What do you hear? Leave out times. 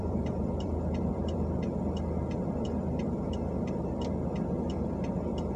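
A car idling while stopped, heard from inside the cabin as a steady low hum.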